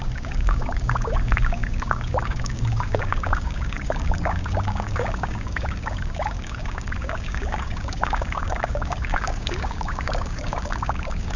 Monserrate Sintra, Lisbon, water reservoir
water reservoir, forest, water dropping
Portugal